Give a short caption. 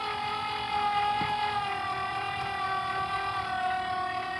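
Electric trailer tongue jack motor whining as it lowers the tongue onto a tongue-weight scale, its pitch falling slowly and evenly as the load builds.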